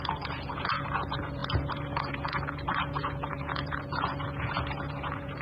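Shiba Inu eating dry kibble from a bowl: faint, quick, irregular crunching and clicks of the pieces against the bowl, several a second, cutting off suddenly near the end.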